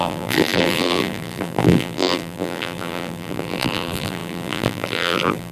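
Clear plastic bag around a subwoofer crinkling and rustling in irregular bursts as the sub is grabbed, lifted and set down, with a couple of sharp clicks.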